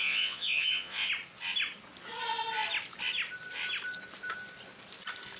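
Water poured from a plastic bucket splashing and trickling onto soil around a plant's base, with birds chirping in quick bursts throughout. A short animal call comes about two and a half seconds in.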